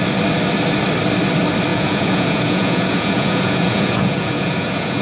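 Steady low drone of a kitchen range hood extractor fan running, with one short knock about four seconds in.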